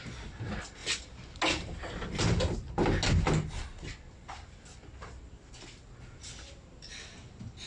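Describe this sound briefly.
Scattered knocks and bumps over a quiet background.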